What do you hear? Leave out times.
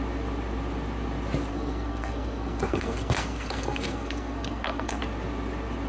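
Handling noises as a tokay gecko is lifted out of a cardboard shipping box.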